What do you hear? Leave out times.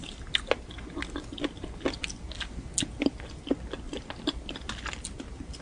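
A person chewing and biting a spicy enoki mushroom dish close to the microphone: many quick, irregular, crunchy mouth clicks.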